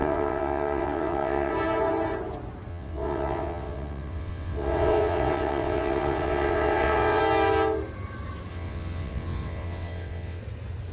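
Nathan Airchime K5LA five-chime horn on a CSX GE AC4400CW freight locomotive blowing three blasts: long, short, long. After the horn stops, the passing train rumbles and its freight cars clatter by.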